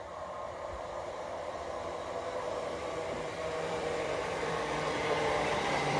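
Class 387 Electrostar electric multiple unit approaching and drawing alongside, growing steadily louder. Its motor whine falls gently in pitch as the train slows.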